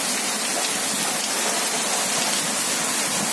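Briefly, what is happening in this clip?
Heavy rain falling steadily on clay-tiled roofs and whitewashed walls: a dense, even hiss.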